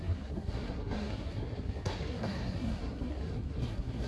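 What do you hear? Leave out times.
Double-decker express train coaches running on the rails as the train pulls along a station platform: a steady, loud wheel-and-rail rumble with occasional sharp clicks, heard from the open coach doorway.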